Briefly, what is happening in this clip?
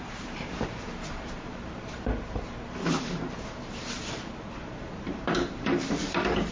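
Kitchen work clatter.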